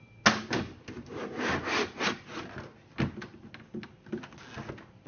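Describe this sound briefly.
Parts of a Nuova Simonelli Oscar espresso machine's top being handled: irregular knocks, clicks and rubbing of plastic.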